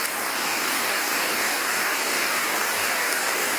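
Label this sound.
flowing water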